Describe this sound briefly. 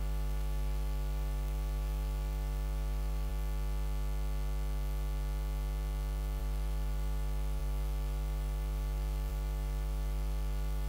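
Steady electrical mains hum: a low, unchanging hum with a ladder of higher overtones above it, over faint hiss.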